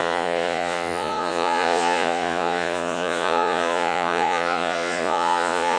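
Many voices talking and calling out over one another in the chamber: members of parliament heckling from the benches while the speaker at the rostrum waits.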